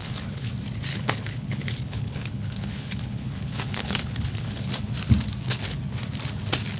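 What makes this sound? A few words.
wrappers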